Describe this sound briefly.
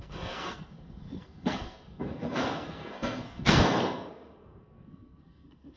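Metallic clacks and clicks of a Bison MRX .223 AR-style rifle's action being worked by hand: charging handle racked and the bolt snapping home.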